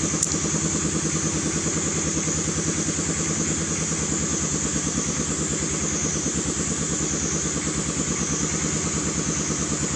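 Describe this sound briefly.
A small engine running steadily at idle, with an even hum that does not change, and a steady high-pitched shrill above it.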